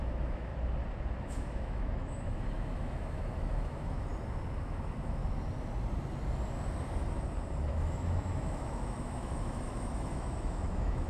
Des Plaines Ave., under the viaduct